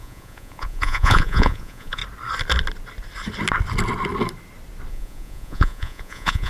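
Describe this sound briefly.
Knocks, clicks and scraping of gear being handled in a small boat.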